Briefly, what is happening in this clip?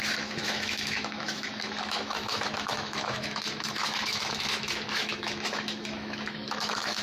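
Small cardboard box and plastic bags handled during unpacking: irregular quick clicks, taps and crinkles, over a steady low hum.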